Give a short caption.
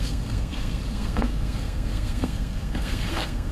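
Folded clothes being handled and laid down, soft fabric rustling and brushing in short scattered bursts, with a few light knocks.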